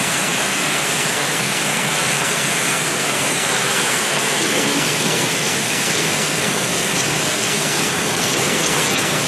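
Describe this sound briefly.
Steady hiss and whir of automated syringe and blood-tube assembly machines running on a production floor.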